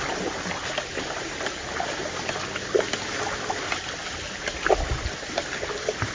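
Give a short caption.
Small lake waves lapping and trickling at the shore in short, scattered splashes, with a few gusts of wind rumbling on the microphone.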